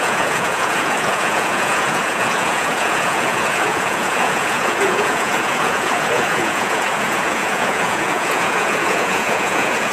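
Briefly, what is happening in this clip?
Heavy rain pouring steadily, an even rushing noise with no let-up.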